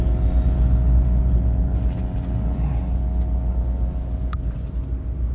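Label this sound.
engine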